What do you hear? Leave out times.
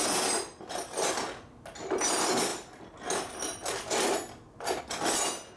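Metal hand tools and parts clinking and clattering in short, irregular spells as work goes on at the motorcycle's handlebar and clutch lever.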